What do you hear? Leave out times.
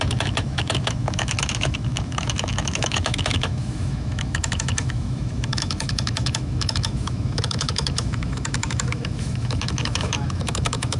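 Typing on a lubed HHKB Professional 2 Topre keyboard, stock 45 g domes on the letter keys and heavier BKE Redux domes on the modifiers and spacebar. The keystrokes come in quick runs with short pauses between them, over a faint steady low hum.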